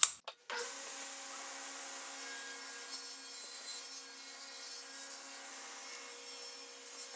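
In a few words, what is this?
table saw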